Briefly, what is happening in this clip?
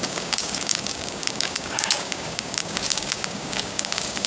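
Small wood campfire of split kindling crackling.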